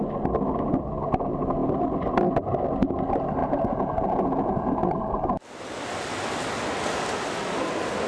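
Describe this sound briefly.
Pool water heard underwater: a swimmer's backstroke arm strokes sloshing and bubbling, muffled, over a steady hum.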